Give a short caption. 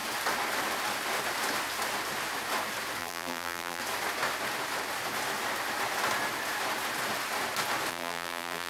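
Gas stove burner hissing steadily under an aluminium moka pot as it heats, with scattered small ticks and crackles throughout.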